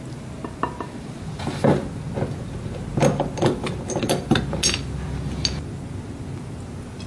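Glass swing-top bottle and its metal wire clasp being handled and opened: a run of sharp glass-and-metal clinks and clicks, sparse at first, then a quick cluster in the second half.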